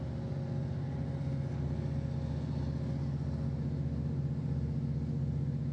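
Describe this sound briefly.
Long Island Rail Road diesel locomotive engine running with a steady low drone.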